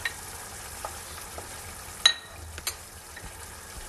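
Tomato sauce cooking with a steady hiss in a frying pan as sliced green and red peppers are stirred in with a wooden spoon. A loud knock comes a little past two seconds in and a smaller one just before three seconds.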